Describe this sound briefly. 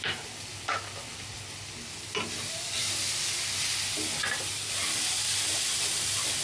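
Onions and freshly added ground spices (turmeric, cumin, coriander, chilli) frying in oil in a pan, sizzling, while a spoon stirs them and knocks against the pan a few times.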